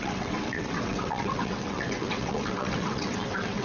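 Reef aquarium water trickling and dripping, with irregular small splashes over a faint steady hum from the tank's equipment.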